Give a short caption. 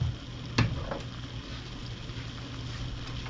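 A large steel pot of sour fish soup (canh chua) hissing at a simmer, with scattered soft clicks and plops as sliced bạc hà (giant taro) stems are dropped in by hand.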